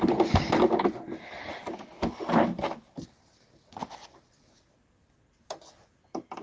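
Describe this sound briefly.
Irregular handling noises at a sewing workspace.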